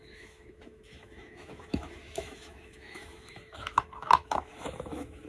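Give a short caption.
Close-up eating sounds: chewing and wet mouth noises over spoonfuls of yogurt eaten with a metal spoon, broken by scattered sharp clicks and taps.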